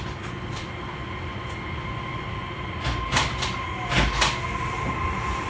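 Running sound of an Osaka Monorail 3000-series train: a steady low rumble under a steady high whine, with a few sharp clacks about halfway through.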